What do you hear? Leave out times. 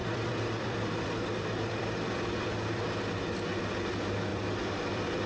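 In-car sound of a club race car's engine held at steady, low revs, a constant drone with no rising or falling, as the car cruises at caution pace behind the safety car.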